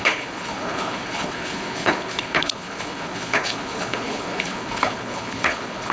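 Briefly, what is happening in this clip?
Kitchen knife chopping garlic cloves on a wooden cutting board: a dozen or so sharp, irregular taps of the blade striking the board.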